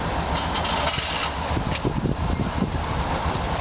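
Outdoor ambience under a steady, irregular low rumble of wind buffeting the camera microphone, with a few faint brief rustles.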